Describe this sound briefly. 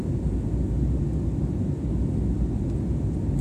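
Steady low rumble of jet engines and rushing air heard inside an airliner cabin in flight.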